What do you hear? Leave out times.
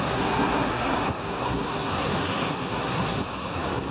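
Steady rushing of river water cascading over rocks, with wind buffeting the microphone.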